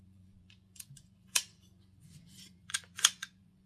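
Sharp metallic clicks of an AR-15-style rifle being handled, about six in all, the two loudest about a second and a half apart, over a low steady hum.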